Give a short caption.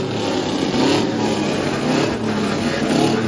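Pickup truck engine revved over and over through its exhaust, in a regular pulsing pattern.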